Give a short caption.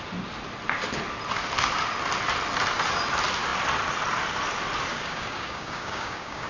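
Model train running on its track: a steady rattling whir of wheels and motor, with a few clicks along the way.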